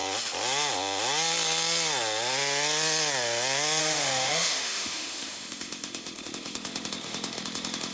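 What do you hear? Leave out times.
Makita two-stroke petrol chainsaw with a 45 cm bar, revved up and down in repeated throttle blips.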